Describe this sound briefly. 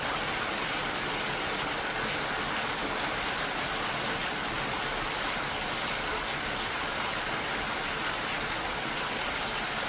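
Steady rain falling, an even, unbroken hiss of raindrops.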